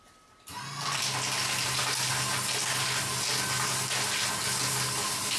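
Antiva CC 234 CD cross-cut paper shredder starting about half a second in as a stack of 15 sheets is fed in, then shredding it: a steady motor hum under a dense crackle of paper being cut.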